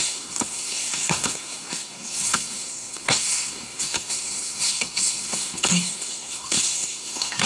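Machete blows chopping into wood: about a dozen sharp strikes at an uneven pace, roughly one a second.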